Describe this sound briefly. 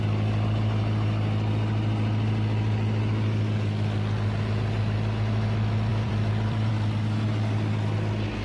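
Tractor diesel engines running steadily under load while pulling a super seeder through straw stubble.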